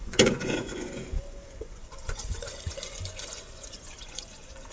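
Diesel trickling from a plastic can through a pipe into a tractor's fuel tank as it is topped up to the brim, with a sharp click about half a second in.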